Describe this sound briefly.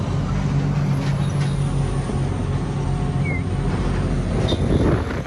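John Deere tractor's diesel engine running steadily under way, with its note changing a few times.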